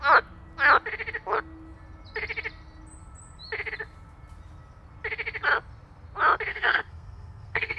Sound effects > Animals
Frog pond - Albi Ruisseau des Causseles - MS 20250519
Frogs or toads in Albi Date : 2025 05 19 14h07 A MS raw audio converted to MS stereo from a Zoom H2n. Recorded in Albi. Next to a small pond at the very end of the eastern side of Ruisseau de Caussels. There's a sort of motorway to the East.
05, 2025, Zoom